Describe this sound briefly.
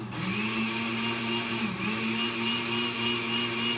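Countertop blender running steadily with a motor whine, blending a jug of water and scraped coralline algae.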